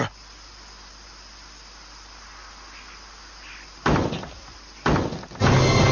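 Low steady hiss, broken about four seconds in by two sudden thuds a second apart, then a loud growl from the adult gorilla near the end.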